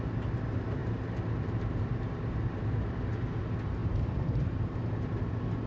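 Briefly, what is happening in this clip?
Pickup truck cruising at highway speed, heard from inside the cab: a steady low drone of engine and tyre noise.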